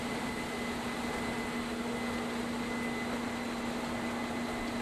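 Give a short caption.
Case IH 7250 Axial-Flow combine harvesting corn, its 11.1-litre FPT diesel engine and threshing machinery running steadily under load: a loud, even machine noise with a steady low drone and a high whine above it.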